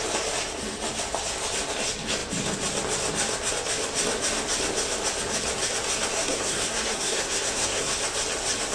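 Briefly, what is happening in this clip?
Shaving brush swirling thick shave-soap lather over the face and neck, a steady wet rubbing and swishing, just after the first addition of water to the lather.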